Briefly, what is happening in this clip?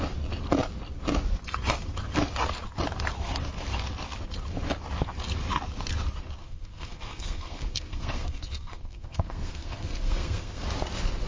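Close-up crunching and chewing of shaved ice coated in milk powder: many crisp crunches in quick succession, with a metal spoon scraping the plastic bowl.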